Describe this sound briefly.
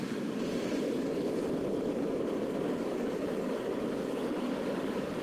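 Ocean surf breaking and washing onto a beach.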